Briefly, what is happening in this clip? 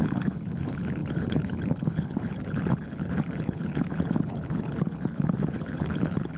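Wind buffeting the microphone and the rumble of bicycle tyres rolling over a rough dirt field track during a ride, a continuous unsteady noise.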